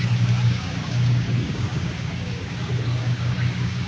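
Outdoor city ambience: a steady low rumble of road traffic, with faint voices in the background.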